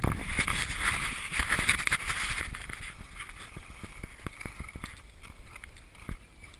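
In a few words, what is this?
skis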